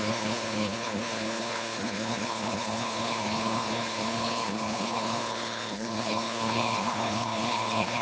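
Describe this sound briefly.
Small single-cylinder 6.5 hp Briggs & Stratton gas engine running the hydraulic pump of a homemade mini excavator, its pitch wavering up and down throughout as the machine drives and works its hydraulics.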